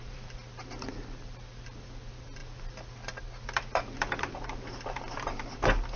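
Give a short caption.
Small clicks and taps of fingers and a small hand tool working on a plastic scale-model car chassis.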